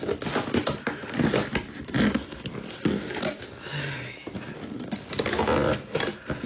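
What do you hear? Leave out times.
Cardboard box being opened by hand: flaps and inner packaging scraping, rustling and crinkling, with irregular knocks and small tears.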